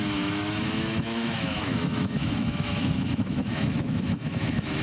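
Motorcycle engine running at a steady pace while riding. Its note is clear for about the first second and a half, then a rough rumble, likely wind on the microphone, mostly covers it.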